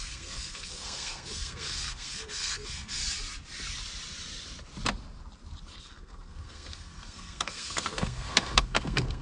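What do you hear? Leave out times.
Carbon fishing pole sliding and rubbing against hands and gear as it is pushed out over the water, a rough scraping hiss in waves.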